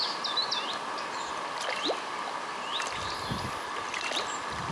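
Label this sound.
bird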